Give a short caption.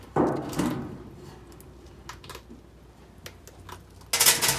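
Chinchilla crunching dry grain flakes, a quick run of small crisp clicks like fast typing, broken by a few louder rustling bursts.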